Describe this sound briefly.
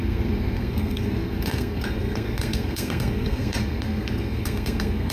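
Poblano peppers charring directly on a gas burner flame: irregular sharp crackles and pops from the blistering skins, over a steady low burner rush.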